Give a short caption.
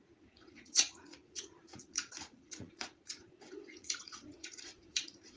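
Close-up chewing and crunching of crisp green mango slices.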